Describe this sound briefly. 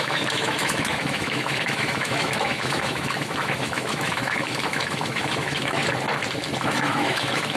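A pot of soft-cooked rice, lentils and vegetables bubbling on the gas while a spoon stirs it, with scattered clinks of the spoon against the pot.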